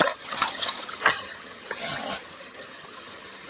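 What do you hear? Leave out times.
Steady rushing of stream water.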